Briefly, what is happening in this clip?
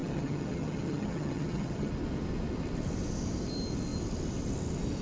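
Small portable gasoline generator (Sportsman 1000 W) running steadily under load.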